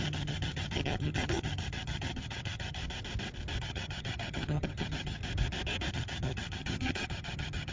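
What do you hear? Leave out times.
Spirit box sweeping through radio stations: a steady stream of static and hiss, rapidly chopped into many short even pulses.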